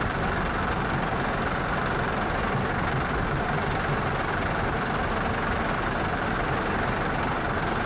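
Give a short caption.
Heavy diesel engines of a Scania V8 truck and a Volvo 260 wheel loader idling steadily.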